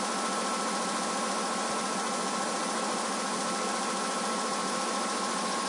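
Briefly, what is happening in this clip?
KBA Comet web offset press running at production speed: a loud, steady mechanical din with a couple of steady high whining tones over it.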